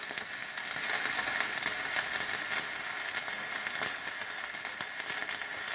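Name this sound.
welding arc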